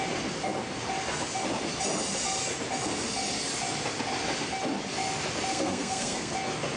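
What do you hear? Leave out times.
JR West 227 series 'Red Wing' electric train passing close by, its wheels rumbling and clacking over the rail joints.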